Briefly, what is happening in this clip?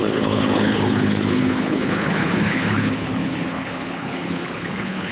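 A motor vehicle passing on a wet road.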